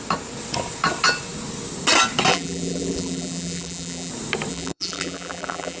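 A few light knocks of a wooden paddle against an enamelware stockpot, then the enamel lid set on the pot with a ringing metal clatter about one and a half seconds in.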